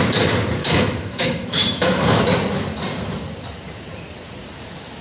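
Level-crossing boom barrier coming down onto its rest: a sudden metal clank, then a string of lighter clanks and rattles with a ringing note, dying away over about three seconds.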